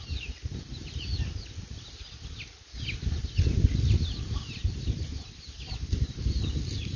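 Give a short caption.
Birds chirping: many short, high chirps, each falling in pitch, repeating throughout over a gusty low rumble of wind on the microphone.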